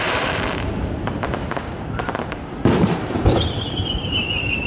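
Aerial fireworks bursting overhead, with crackling and a sharp bang about three seconds in. Soon after the bang comes a long whistle that slowly falls in pitch.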